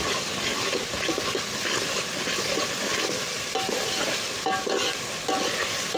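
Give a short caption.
Peas, tomatoes and onions sizzling steadily in hot oil in a metal pot.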